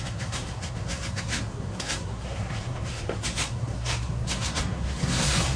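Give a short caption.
Dry sand poured from a plastic cup onto a steel plate and into oily tube openings.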